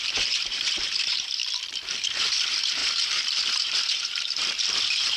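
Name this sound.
bottle caps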